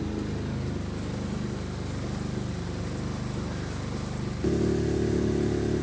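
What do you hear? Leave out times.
Motorboat engine running steadily.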